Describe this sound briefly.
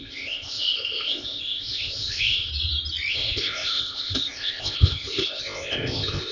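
A chorus of many small birds chirping, dense overlapping short calls, many of them quick rising chirps, with a low rumble underneath.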